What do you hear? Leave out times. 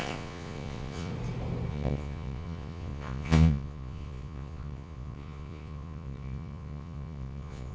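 Inside a Kawasaki Nippon Sharyo C751B train car.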